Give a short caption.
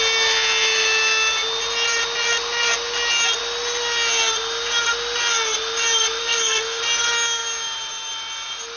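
A few small clicks.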